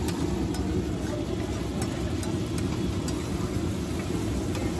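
Mutton chaap bubbling and sizzling in butter and gravy on a large tawa over a steady low rumble, with a few light clicks of a spatula against the pan.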